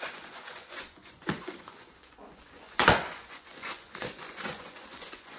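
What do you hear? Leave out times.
Cardboard box and its packing being handled and torn open.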